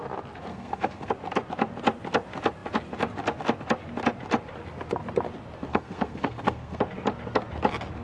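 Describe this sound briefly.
A rubber balloon dabbed again and again against a painted flower pot.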